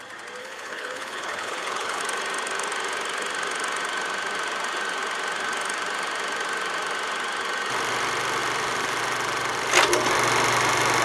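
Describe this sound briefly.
A small machine running steadily with a light mechanical clatter.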